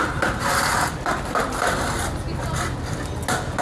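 A series of sharp, hard clacks, like hard objects striking a hard surface. They come as a pair near the start, a quick run of three about one and a half seconds in, and another pair near the end.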